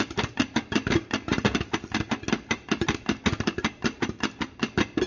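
Popcorn popping and rattling in a stainless steel pot with a glass lid that is being shaken over a gas burner: rapid, sharp clicks and rattles, several a second, that stop suddenly at the end. The popping is nearing its finish, which is the cue that the popcorn is about done.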